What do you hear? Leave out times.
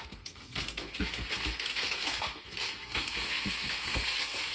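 Continuous metallic clatter and clinking of bullets in a motor-driven 3D-printed bullet feeder while a progressive reloading press is cycled.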